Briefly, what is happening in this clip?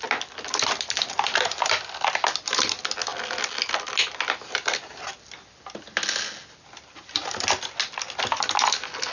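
Crinkling plastic packaging and clicking of a thin pink plastic blister tray as tiny doll accessories are picked out of it by hand: irregular crackles and small taps.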